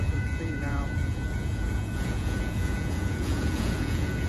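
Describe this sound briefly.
Union Pacific mixed freight train of autorack cars rolling through a grade crossing: a steady low rumble of wheels on rail with occasional clanks. The crossing's warning bell rings steadily over it.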